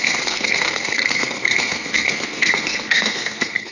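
Badminton court shoes squeaking and feet tapping on the court during a fast-feet footwork drill: many quick, irregular short squeaks mixed with footfalls, cutting off suddenly near the end.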